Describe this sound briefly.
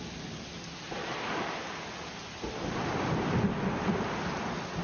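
Heavy rain falling steadily, with thunder rolling over it.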